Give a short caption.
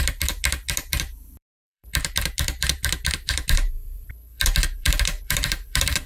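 A single SA-profile double-shot ABS keycap pressed repeatedly on a mechanical keyboard, in short runs of keystrokes with brief pauses. The switch underneath changes between runs, from Zilent silent tactiles to Gateron Ink linears.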